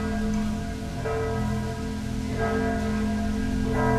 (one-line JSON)
{"title": "Berlin Bürknerstr., backyard window - churchbells and ambience", "date": "2020-10-03 12:10:00", "description": "Tag der Deutschen Einheit (German unity day), churchbells in the yard, ambience\n(Sony PCM D50, Primo EM172)", "latitude": "52.49", "longitude": "13.42", "altitude": "45", "timezone": "Europe/Berlin"}